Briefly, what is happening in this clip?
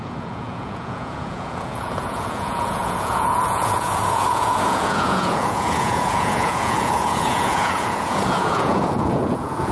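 Steady low rumble.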